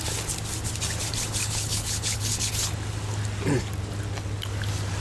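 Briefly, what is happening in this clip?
Chewing and crunching of crispy onion rings, short crackly clicks in clusters, over a steady low engine drone.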